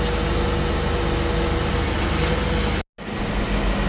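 Diesel engine of a Komatsu GD535 motor grader running steadily as it spreads aggregate base. The sound drops out completely for a moment about three seconds in, then resumes.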